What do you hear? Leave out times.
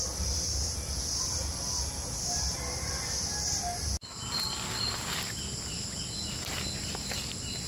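Crickets and other insects calling in tropical forest.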